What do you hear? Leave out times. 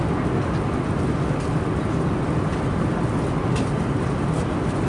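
Steady low roar of a jet airliner's cabin in flight.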